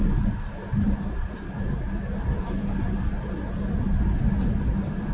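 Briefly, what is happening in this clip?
Electric commuter train running along the line: a steady low rumble with a constant whine over it and a few light clicks.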